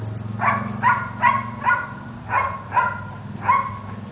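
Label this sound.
dog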